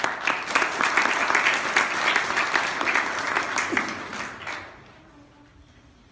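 Audience applauding, with one person clapping close to the microphone; the clapping starts sharply and dies away about five seconds in.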